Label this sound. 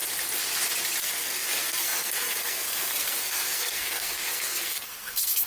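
sandpaper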